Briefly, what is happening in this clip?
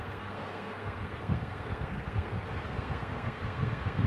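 Uneven low rumble of moving air buffeting the microphone, over a faint steady hum.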